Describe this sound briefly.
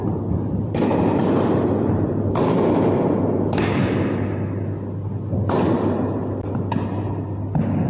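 Tennis ball struck by rackets in an indoor tennis hall.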